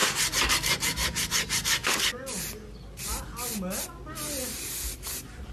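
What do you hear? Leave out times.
Wooden axe handle being sanded by hand.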